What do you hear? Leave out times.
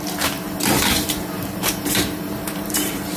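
Pak choy being added to a pot of simmering chicken soup.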